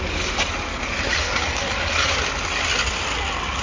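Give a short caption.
Street background noise: a vehicle engine running in traffic, a steady low rumble under a general hiss.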